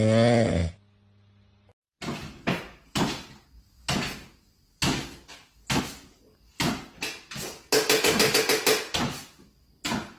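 A dog snoring for about the first second. Then a string of irregular knocks and thumps, roughly two a second with a faster run about eight seconds in, from a small dog bouncing on a wooden kitchen floor.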